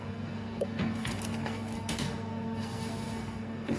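Metal roasting tin being put into an oven: a few sharp clunks and knocks of metal against the oven rack, over a steady hum.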